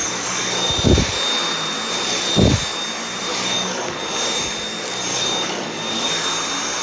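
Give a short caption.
Dyson V8 Absolute cordless stick vacuum running steadily with a thin high whine over its rushing noise, broken by about five dull knocks spread through.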